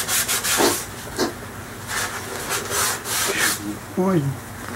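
Cloth shop towel rubbing and wiping grease off a small metal air-rifle part, in a run of short irregular strokes. A brief hum of a voice comes near the end.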